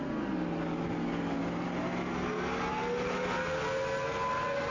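A motor vehicle's engine running while driving, its pitch dropping about half a second in and then holding steady. From about two seconds in, a higher tone slowly rises in pitch and then holds.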